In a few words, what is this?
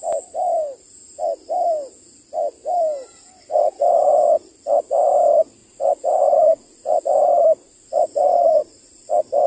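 dove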